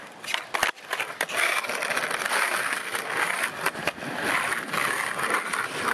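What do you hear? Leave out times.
Skateboard wheels rolling over rough asphalt and concrete, with several sharp clacks of a board popping and landing.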